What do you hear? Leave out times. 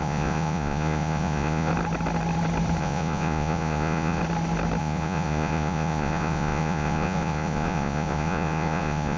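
John Deere 9600 combine running steadily at working speed while its unloading auger pours soybeans into a grain trailer: a loud, even mechanical drone with a constant low hum that does not change in pace.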